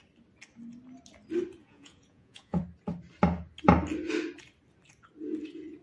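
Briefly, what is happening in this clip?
Close-miked chewing and wet mouth sounds of a man eating rice, dal and boiled egg with his hand: soft clicks and squishes.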